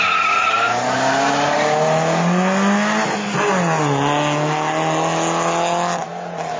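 Drag-racing cars launching: a brief tire squeal, then a car engine accelerating hard at full throttle. Its pitch climbs, drops at a gear change about three seconds in, then holds steady until the sound falls away near the end.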